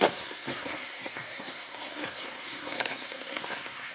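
Irregular knocks and crinkles from a heavy black plastic dam liner being handled and knelt on, with one louder knock just after the start. A steady faint hiss runs underneath, from a hot-air welding gun.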